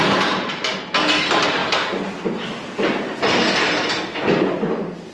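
Steel cattle crush clanging and rattling in a run of loud, irregular bangs as its gates are worked to let a bullock out, quietening near the end.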